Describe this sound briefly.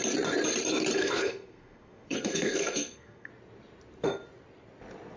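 Eggs beaten by hand in a ceramic bowl.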